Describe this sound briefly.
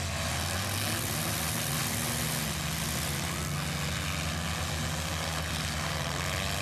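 Many demolition derby cars' engines running and revving together, their pitches rising and falling as the cars accelerate, reverse and ram one another, with occasional impacts of cars colliding.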